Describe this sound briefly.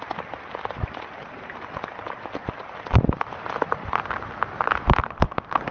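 Rain falling on flooded ground: a steady hiss with many sharp, scattered taps of drops.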